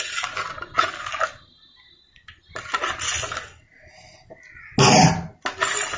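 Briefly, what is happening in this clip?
A steel spoon scraping and clinking against a stainless steel bowl in short bursts while stirring jelly powder into hot water until it dissolves.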